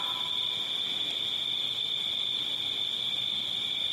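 Crickets chirping in a steady, unbroken high-pitched trill.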